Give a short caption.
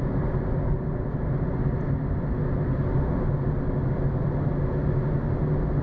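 Nissan 370Z's 3.7-litre V6 cruising at a steady highway speed, heard from inside the cabin as an even engine drone over tyre and road noise.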